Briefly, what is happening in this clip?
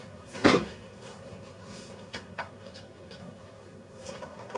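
A boat cabin's wooden door to the bathroom being opened.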